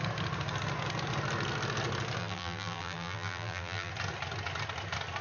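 Mud-bog buggy's engine running at a loud, steady idle, with a rapid choppy exhaust beat and no revving.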